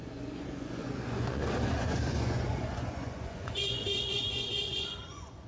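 Road traffic: a vehicle passes, loudest one to two seconds in. A vehicle horn then sounds in rapid pulses, about four a second, for roughly a second and a half.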